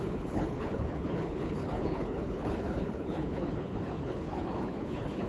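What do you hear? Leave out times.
New York City subway train running past the platform at speed.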